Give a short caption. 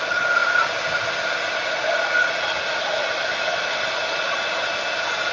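Handheld embossing heat tool running steadily, a fan hiss with a steady whine on top, blowing hot air over an ink-soaked card that is too wet and is being dried.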